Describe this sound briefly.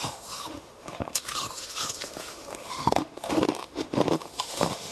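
Freezer frost being bitten and chewed close to a clip-on microphone: irregular, rapid crunching and crackling of soft, powdery ice between the teeth.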